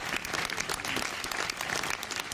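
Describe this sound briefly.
A crowd applauding, many hands clapping. It starts suddenly and keeps up at a steady level.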